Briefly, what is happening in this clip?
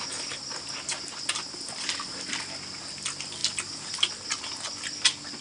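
People eating with their hands: chewing, lip-smacking and small clicks of fingers, bones and dishes, coming irregularly throughout, over a steady high-pitched hum in the background.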